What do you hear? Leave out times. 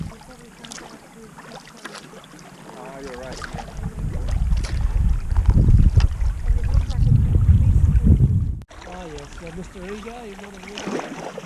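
Sea kayak being paddled.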